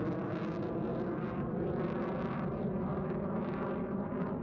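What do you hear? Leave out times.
Boeing F/A-18F Super Hornet's twin jet engines at high power overhead.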